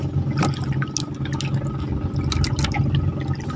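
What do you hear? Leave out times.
Water trickling and dripping, with scattered small knocks and clicks over a steady low hum.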